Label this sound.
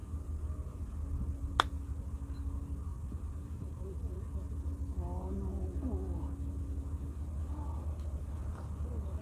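golf club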